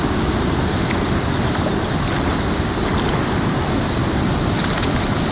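Steady rushing outdoor noise of the river air on the microphone. Just before the end comes a short, loud call that rises and then falls in pitch.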